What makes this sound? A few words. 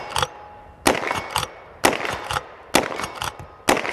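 rifle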